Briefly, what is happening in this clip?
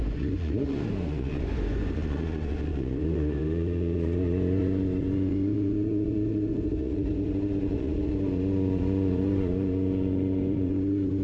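Sport motorcycle engine running at low revs while the bike rolls slowly.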